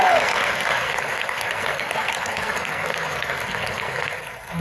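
A large audience applauding. Many claps blend into a dense wash that thins out and fades away near the end.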